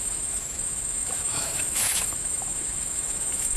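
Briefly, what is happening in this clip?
Steady high-pitched insect chorus.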